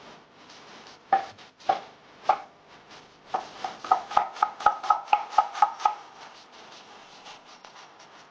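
Cleaver chopping a red onion on a wooden cutting board: three single chops, then a quick run of about four chops a second with a short metallic ring on each, easing into lighter cutting near the end.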